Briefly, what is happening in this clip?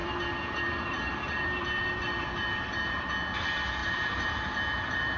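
N scale model diesel switcher locomotive running slowly along the track.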